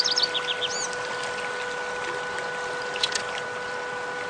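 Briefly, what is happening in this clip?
Small birds chirping in quick high trills, a few times, over a steady water-like hiss.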